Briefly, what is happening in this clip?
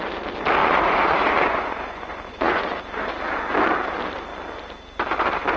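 Battle noise of gunfire and explosions.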